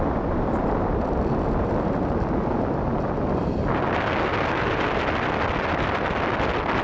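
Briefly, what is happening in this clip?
Steady rushing wind noise as air streams past the onboard camera of an RC plane gliding with its motor off.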